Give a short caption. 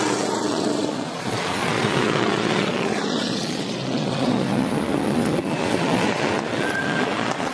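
Muscle cars doing burnouts one after another: engines revving hard, rising and falling in pitch.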